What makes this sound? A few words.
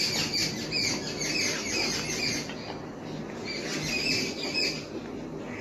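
animal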